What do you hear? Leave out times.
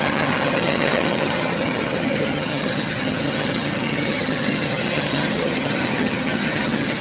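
Empty TTX intermodal flatcars of a fast freight train rolling past close by, their steel wheels giving a continuous, steady clatter and rumble on the rails.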